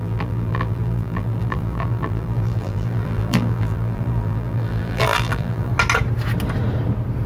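Hands working wire connectors and plastic trim in a car's opened centre console: small scattered clicks, a louder plastic clatter a little after five seconds in, then two sharp clicks.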